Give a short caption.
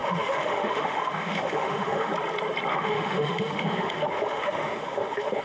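Underwater sound from a GoPro submerged on a coral reef.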